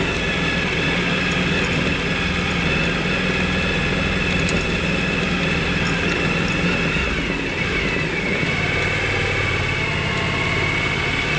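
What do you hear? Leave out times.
V-twin adventure motorcycle engine running at a steady pace.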